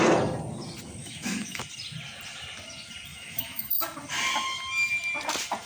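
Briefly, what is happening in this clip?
Farmyard poultry calling: several separate calls and clucks.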